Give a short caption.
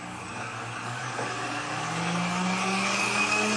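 High-speed blender running.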